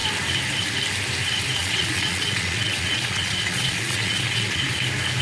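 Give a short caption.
Sugar syrup bubbling and sizzling in an aluminium wok, a steady hiss.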